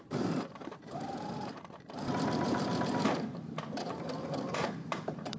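Sewing machine stitching through layered denim, understitching a fly facing. It starts and stops briefly a couple of times, then runs steadily from about two seconds in.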